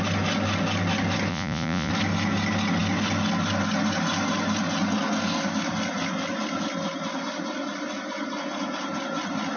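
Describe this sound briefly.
Homemade horizontal dough mixer running with an empty stainless-steel tub: its electric motor drives the mixing paddles through a V-belt and pulley, with a steady low hum and whir.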